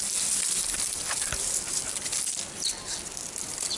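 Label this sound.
rustling vegetation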